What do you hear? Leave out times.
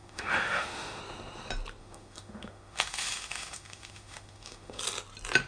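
Eating sounds close to the microphone.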